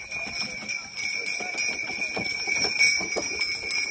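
Bells on the harness of a horse team pulling a wooden cart, jingling steadily as the horses go past at speed, with hoofbeats clopping underneath.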